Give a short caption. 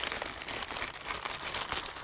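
Plastic parts bag crinkling and rustling as it is handled and opened, with many small sharp crackles.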